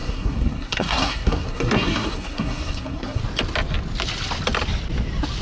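Wind rumbling on the microphone over water lapping around two canoes held side by side, with a few sharp knocks and clunks; the loudest comes near the end.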